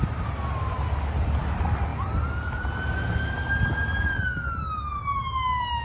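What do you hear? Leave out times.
Police car siren wailing in long, slow sweeps.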